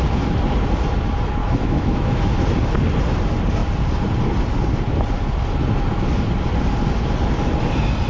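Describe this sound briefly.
Wind buffeting the camera microphone on a fast road-bike descent.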